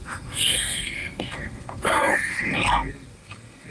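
A girl whispering softly in two short phrases, then a near-silent pause near the end.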